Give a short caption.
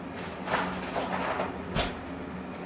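Irregular rustling and light knocks from insulation material being handled and fitted by hand, over a faint low hum.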